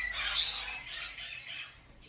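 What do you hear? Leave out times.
Captive parrots in aviaries squawking and screeching, many calls overlapping, with a few gliding whistles.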